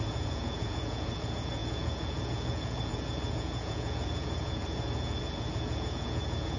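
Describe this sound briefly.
Candy front-loading washing machine running steadily, its motor and drum giving a constant low hum with a steady high whine on top as the drum turns through a load thick with foam: the machine is stuck in suds lock from too much detergent foam.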